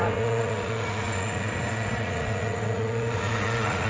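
JR Forza 450 electric RC helicopter hovering inverted while it pirouettes: a steady hum from its rotor and motor, with a thin high whine above it.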